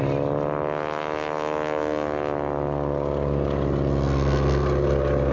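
Boeing Stearman biplane's radial engine and propeller droning through a display pass, the pitch sinking slightly over the first two seconds and then holding steady.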